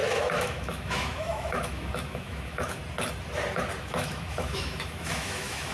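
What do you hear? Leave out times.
Kitchen knife slicing white beech mushroom stems on a wooden chopping board: a dozen or so irregular sharp knocks of the blade hitting the board.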